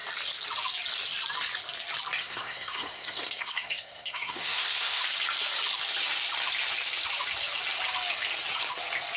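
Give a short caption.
Pieces of foluii fish (bronze featherback) frying in hot mustard oil.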